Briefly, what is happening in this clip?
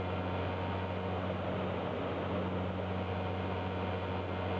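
Saab 340's twin General Electric CT7 turboprop engines and propellers heard in the cockpit on final approach.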